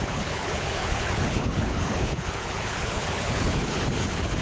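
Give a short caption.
Steady rush of water and air as a raft slides at speed through an enclosed water-slide tube, with wind buffeting the raft-mounted camera's microphone.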